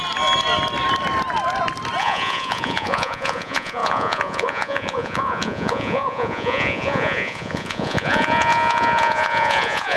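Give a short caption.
Voices: the track announcer over the public-address system and people talking, with some long drawn-out notes.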